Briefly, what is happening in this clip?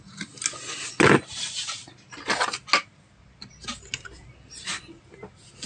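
Small hand tools clicking and scraping on the metal rear housing of an Elmot 12 V alternator while its brush holder and wiring are worked on: irregular light taps and scrapes.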